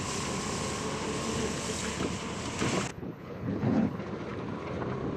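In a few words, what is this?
rain, vehicle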